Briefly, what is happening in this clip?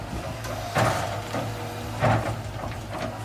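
Cat 320 hydraulic excavator running, its diesel engine humming steadily under a wavering hydraulic whine, while the bucket digs at a eucalyptus stump.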